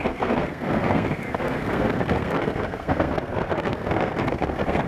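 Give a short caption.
Steady rush of wind over the microphone while riding a Yamaha Wild Star cruiser at road speed, with its V-twin engine running underneath.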